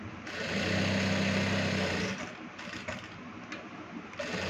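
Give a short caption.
ZOJE industrial sewing machine running in stitching bursts.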